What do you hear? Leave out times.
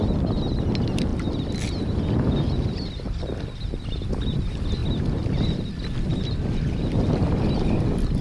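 Wind buffeting the microphone over the rumble of open-water chop against a kayak's hull, with a few sharp clicks from handling the rod and reel.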